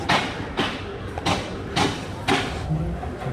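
Handling noise: a sharp click, then about five short rustling scrapes about half a second apart, as the phone and small plastic containers are moved about.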